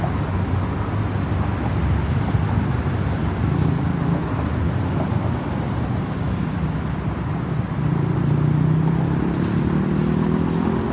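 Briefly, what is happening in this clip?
Distant rumble of a Boeing 737-800's CFM56 jet engines as it climbs overhead, blended with steady road-traffic noise.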